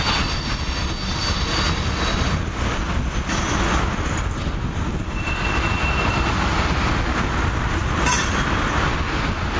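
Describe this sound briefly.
A long freight train of loaded ethanol tank cars rolling past close by: a steady, continuous rumble and rattle of wheels on rail.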